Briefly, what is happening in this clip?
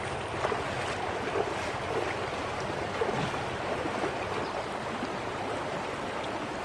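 Stream water running and rushing steadily.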